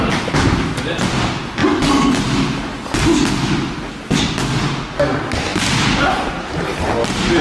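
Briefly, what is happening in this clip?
Gloved punches repeatedly striking handheld strike shields, a run of dull thuds at an uneven pace, with people talking in the background.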